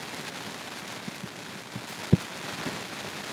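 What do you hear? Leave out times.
Computer mouse clicks, some single and some in quick pairs like double-clicks, over a low steady hiss.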